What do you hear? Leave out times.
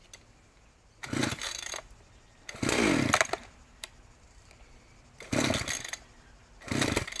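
Baumr-Ag SX72 72cc two-stroke chainsaw being pull-started.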